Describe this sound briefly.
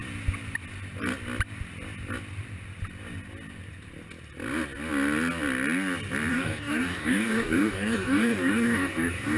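KTM 250 dirt bike engine revving up and down through the throttle, with clatter from the bike over rough ground.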